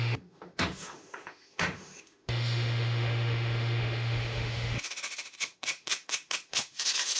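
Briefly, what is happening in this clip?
Makita 18V cordless random orbital sander running against wood in three stretches.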